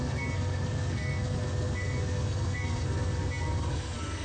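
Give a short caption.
Union Pacific freight train with diesel locomotives approaching and passing: a steady low engine drone that grows louder as the train nears.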